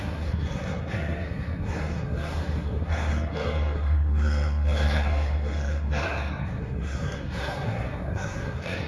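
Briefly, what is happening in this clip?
Heavy, rhythmic breathing of people working hard through dumbbell and kettlebell thrusters.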